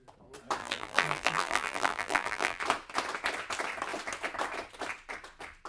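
A small audience applauding: clapping starts about half a second in, stays dense, and thins out near the end into a few scattered claps.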